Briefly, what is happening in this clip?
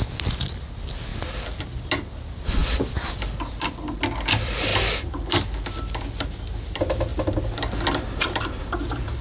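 Irregular metallic clinks, knocks and rustling from hands working on a homemade angle-grinder-driven wood lathe, setting up the log workpiece between its spindles while the motor is off.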